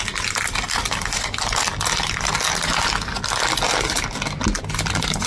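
Clear plastic packaging bag crinkling as it is handled and opened by hand: a dense, uneven run of quick crackles.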